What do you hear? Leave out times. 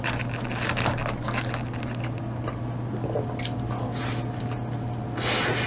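A person chewing food, faint.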